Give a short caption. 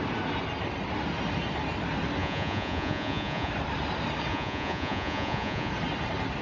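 Freight train's loaded flat wagons rolling past close by: a loud, steady rumble and clatter of steel wheels on the rails, with faint high wheel squeals at times.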